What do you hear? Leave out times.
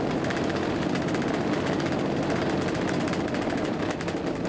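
Shelbourne Powermix Pro Express diet feeder's slatted discharge conveyor belt running.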